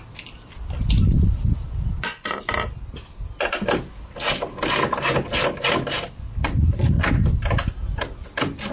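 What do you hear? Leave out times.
Socket ratchet wrench clicking in quick runs with pauses between them, tightening the nuts at the top of the front strut on a Mini Cooper. A few dull knocks come in among the runs.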